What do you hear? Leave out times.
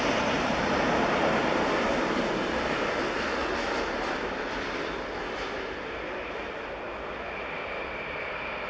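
Four-engined Emirates Airbus A380 (Engine Alliance GP7200 turbofans) on final approach, passing close at low altitude.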